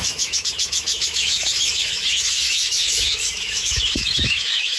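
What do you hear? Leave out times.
A large flock of budgerigars (parakeets) chattering and warbling continuously, a dense mass of overlapping chirps.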